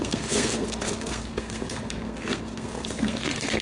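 Christmas wrapping paper crinkling and tearing in irregular crackly bursts as a small gift box is unwrapped, the rustling quickening near the end.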